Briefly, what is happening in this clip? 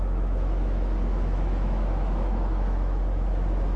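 Semi-truck diesel engine running steadily, heard from inside the cab.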